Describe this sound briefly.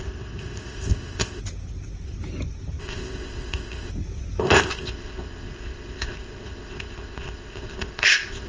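Cable stripper clicking and scraping on an Ethernet cable's outer jacket.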